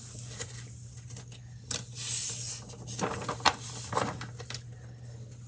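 Paper rustling and swishing as the pages of a picture book are turned and handled, with a few small taps, over a low steady hum.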